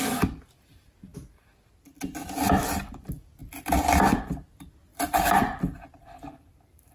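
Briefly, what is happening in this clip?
Knife cutting vegetables on a cutting board.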